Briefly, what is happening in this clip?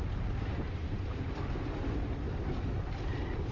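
Motorcycle engine running steadily as the bike rides over a rough gravel and rock track.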